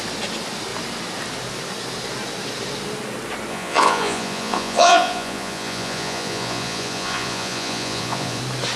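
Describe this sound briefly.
Tennis rally on a hardcourt.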